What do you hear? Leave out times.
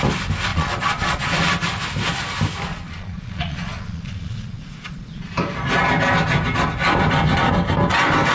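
A solvent-soaked rag scrubbed hard back and forth over old bitumen underseal on a steel inner fender panel, with a few short pauses.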